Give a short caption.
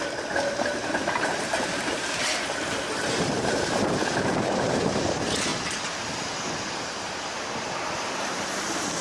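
Bombardier Flexity Outlook streetcar passing close by on wet track.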